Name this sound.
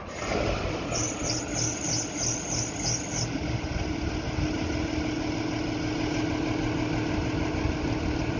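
forklift engine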